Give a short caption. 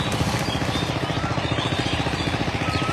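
Small birds chirping with short rising and falling calls, scattered throughout, over a steady low rumble.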